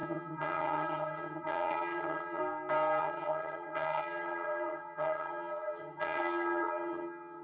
essen, old catholic church, bells - essen, friedenskirche, glocken
After listening to the ensemble of bells, you can now listen to the single bells each recorded seperately - starting with the biggest one.
Projekt - Klangpromenade Essen - topographic field recordings and social ambiences
10 June 2011, 10:54